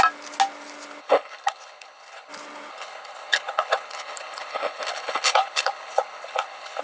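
Plastic hairbrush detangling a wet wig in a stainless steel sink: scattered light clicks and taps as the brush knocks and scrapes against the steel, a few of them sharper, over a faint steady hum.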